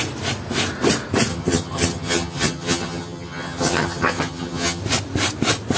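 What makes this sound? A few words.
scrub brush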